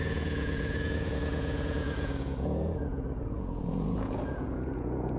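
Motorcycle engine running under throttle while being ridden, with a rushing hiss of air that stops about halfway through; near the end the engine note climbs as the rider opens the throttle.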